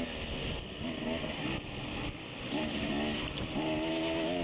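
Enduro motorcycle engine riding along a dirt trail. The revs drop just after the start and the engine runs on a closed throttle for about two seconds. The throttle opens again about two and a half seconds in, the pitch climbs, and the engine pulls steadily near the end, over a constant rush of wind.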